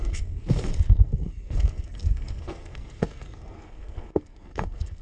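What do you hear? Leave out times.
Mountain bike ridden fast down a dirt trail, heard from a camera on the bike or rider: wind rumbling on the microphone and tyres rolling over dirt, with frequent sharp knocks and rattles as the bike hits bumps.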